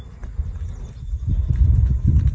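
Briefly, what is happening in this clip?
A horse's hoofbeats on soft sand arena footing, irregular and muffled, under a low rumble.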